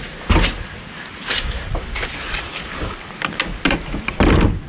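Wooden barn door being handled: scattered knocks and rattles of the planks and latch, with one heavier thump of the door a little over four seconds in.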